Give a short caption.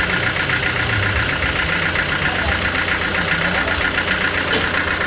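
Homemade sawmill's engine running steadily at idle.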